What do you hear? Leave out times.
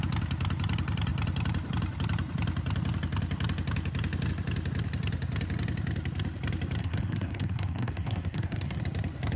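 Harley-Davidson Sportster Forty-Eight's 1200 cc air-cooled V-twin running steadily at idle through black Vance & Hines Short Shot staggered exhausts, a loud, deep, pulsing exhaust note.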